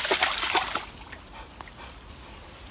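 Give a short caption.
A dog wading through a shallow stream, splashing and sloshing the water in bursts.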